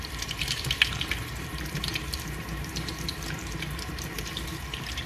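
Kitchen faucet running in a steady stream over hands rinsing a raw shrimp in the sink, with small splashes and drips.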